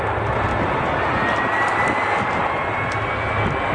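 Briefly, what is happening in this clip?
The three turbofan engines of a KC-10 Extender tanker running on the runway.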